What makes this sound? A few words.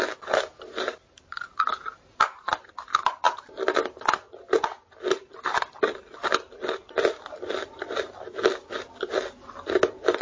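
chewing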